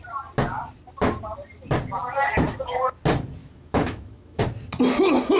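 Footsteps climbing a flight of stairs: a steady run of heavy thumps, about one and a half a second, with faint voice sounds between steps and a voice starting near the end.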